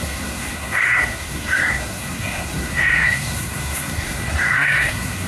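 A bird calling four times, short separate calls a second or two apart.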